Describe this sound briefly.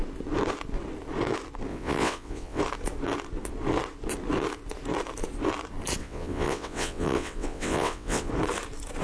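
Crushed ice dusted with matcha powder being bitten and chewed close to a clip-on microphone.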